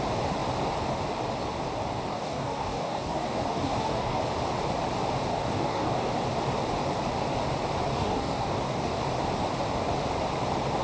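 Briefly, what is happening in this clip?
A mountain stream rushing steadily over boulders and a small cascade, an even roar of water.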